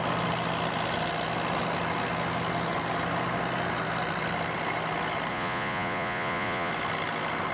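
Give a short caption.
Massey Ferguson 185 tractor's four-cylinder diesel engine running steadily under load while tilling a dry field.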